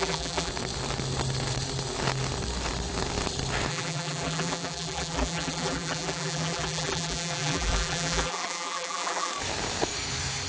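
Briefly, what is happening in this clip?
A 7018 stick electrode arc-welding at 130 amps gives a steady frying crackle during a horizontal fill pass.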